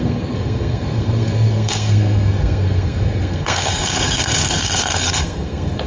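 Welding arc crackling for just under two seconds, about three and a half seconds in, after a sharp click: a short weld fixing a nut onto a Honda Ape 50's snapped muffler stud bolt so the stud can be turned out.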